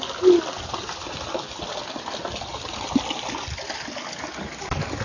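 Water from a tap gushing steadily into a small inflatable paddling pool, with a few light knocks and a louder low thump near the end.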